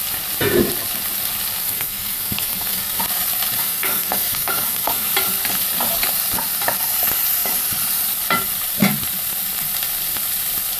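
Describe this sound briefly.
Sliced shallots frying in hot oil in a nonstick wok, a steady sizzle, while a wooden spatula stirs them, scraping and tapping against the pan.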